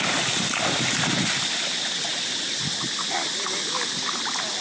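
Jack Russell terriers splashing as they run and wade through shallow water.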